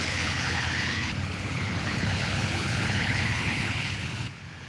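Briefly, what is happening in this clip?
Motorcycles passing one after another on a wet road, the engine and tyre hiss of each swelling and fading.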